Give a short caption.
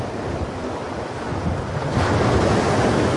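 Sea surf: waves washing in on a shore.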